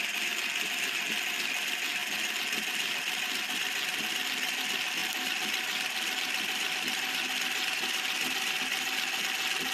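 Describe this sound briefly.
Small electric motor and plastic gear train of a homemade centrifugal-drive model car whirring steadily, spinning its weighted discs. Its whine slowly rises in pitch and grows louder.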